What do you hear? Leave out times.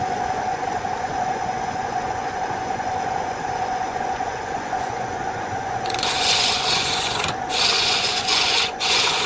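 Belt-driven electric wood lathe running at a steady whine.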